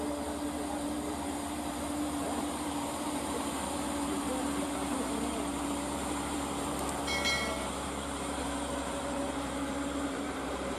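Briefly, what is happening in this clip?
Hino 500 truck's diesel engine labouring at low speed up a steep incline, a steady drone held at one pitch.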